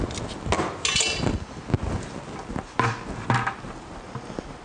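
A few separate metallic clinks and knocks, a little ringing in some, from hand tools working a coolant hose connection loose, with a plastic bucket held beneath. They come about a second in and again around three seconds in.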